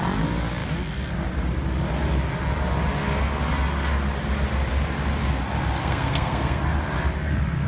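Racing UTV side-by-side engines running and revving as several cars pass on a dirt track, the engine pitch rising and falling.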